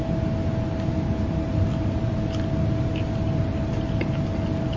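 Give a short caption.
Two people chewing pieces of squid in ink.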